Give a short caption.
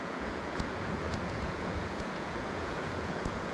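Steady rushing wind noise buffeting the microphone, with a few faint, scattered ticks.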